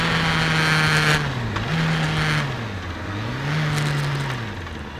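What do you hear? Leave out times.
Onboard engine sound of a track vehicle slowing off the circuit.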